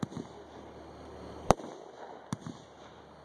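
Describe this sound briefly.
Aerial firework shells fired from mortars bursting.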